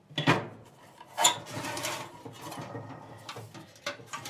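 Handling of the metal blower housing and motor assembly of a Suburban RV furnace: two sharp knocks, about half a second and one and a half seconds in, then a scraping rattle and scattered small clicks.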